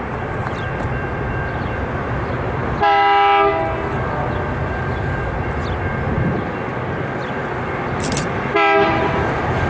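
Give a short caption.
Diesel freight train approaching: its locomotive sounds a short multi-tone horn blast.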